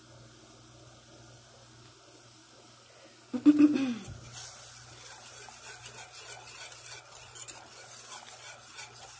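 Wire whisk beating a béchamel sauce of milk, flour-butter roux and cheese in an aluminium saucepan, stirring it as it heats to thicken. It starts about three and a half seconds in with a sudden loud scrape, then goes on as quick, uneven scraping and swishing of metal wires against the pan. Before that there is only a faint steady hum.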